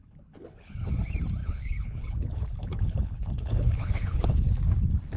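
Wind buffeting the microphone, a low rumble that comes in about a second in and keeps going, with a few faint high chirps above it.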